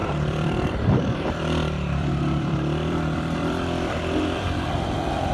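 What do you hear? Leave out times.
Motorcycle engine running while the bike is ridden over sand, its pitch rising and falling with the throttle.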